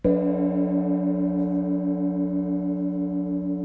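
A single strike on a resonant metal percussion instrument, setting up a low ringing tone with a fast, even waver that sustains and slowly fades.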